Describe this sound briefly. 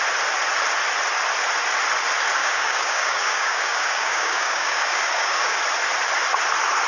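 Mountain river water rushing over rocks and riffles, a steady hiss of flowing current.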